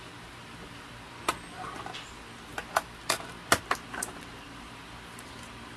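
A handful of sharp clicks and taps as a multimeter and its test leads are handled and set down on a table, the loudest about three and a half seconds in, over a steady low hum.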